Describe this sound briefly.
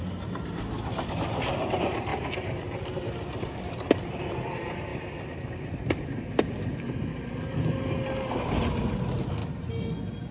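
Motor vehicles passing on the road one after another, each swelling up and fading away.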